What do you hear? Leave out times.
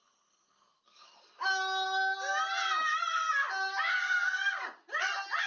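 Acted screaming from a man and a woman at studio microphones, performed as a character waking from a nightmare.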